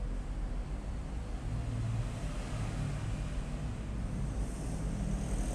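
Steady low background rumble, with a faint high whine joining about four seconds in.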